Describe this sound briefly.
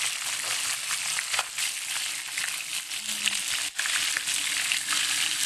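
Oil sizzling and crackling steadily around whole fish frying in an aluminium wok, with a few sharp taps and scrapes of a metal spatula against the pan as the fish are turned.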